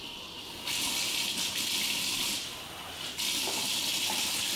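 Kitchen faucet running into a plastic food container, adding lukewarm water. The water gets louder about a second in, drops back for under a second, then runs loud again from about three seconds in.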